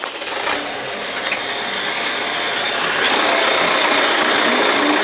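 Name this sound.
tractor engine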